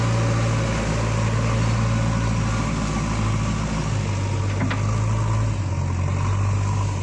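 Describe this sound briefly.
Diesel engines of a JCB backhoe loader and an Eicher tractor running steadily, the engine note rising and falling as the machines work to free the tractor's trailer from the mud.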